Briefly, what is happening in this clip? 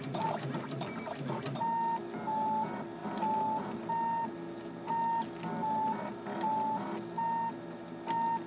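RepRap 3D printer's stepper motors whining in several steady tones as the print head moves.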